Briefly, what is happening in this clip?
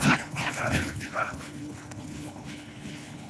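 A Galgo Español (Spanish greyhound) panting faintly in short, irregular breaths, catching its breath after running.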